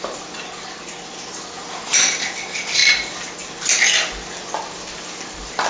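Kitchen knife cutting bell pepper on a cutting board: five sharp knocks of the blade against the board, about a second apart, beginning about one and a half seconds in.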